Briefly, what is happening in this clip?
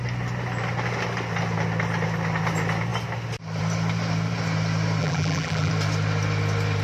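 Diesel engines of heavy construction machinery running steadily.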